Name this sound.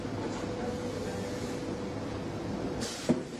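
background noise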